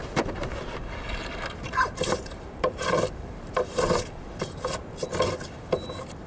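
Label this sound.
hand plane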